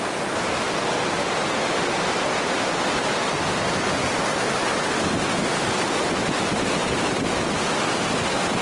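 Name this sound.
waterfall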